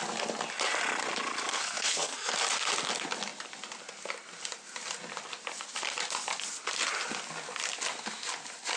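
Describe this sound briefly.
Paper sack of self-leveling floor underlayment crinkling and crackling as it is tipped and shaken, pouring its fine powder into a plastic bucket, with irregular louder flurries of rustling.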